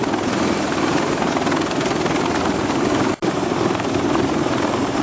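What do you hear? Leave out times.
A CH-53 heavy-lift helicopter hovering close overhead, its rotors and engines making a loud, steady roar.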